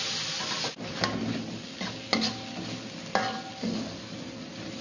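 Oil sizzling loudly in a hot wok, cutting off sharply about a second in. Then a metal spatula scrapes and clinks against the wok about once a second as fried spice paste is stirred.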